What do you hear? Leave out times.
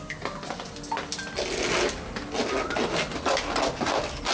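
Water splashing and dripping in irregular bursts, with sharp clicks from handling food and utensils.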